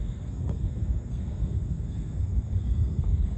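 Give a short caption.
Insects chirping steadily in two high bands, the lower one pulsing, over a constant low rumble.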